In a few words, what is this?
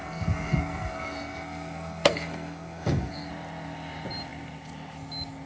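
model airplane engine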